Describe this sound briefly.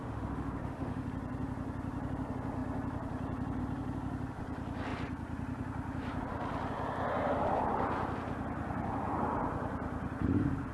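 Royal Enfield Interceptor 650's parallel-twin engine heard from the rider's seat, running steadily at cruising speed.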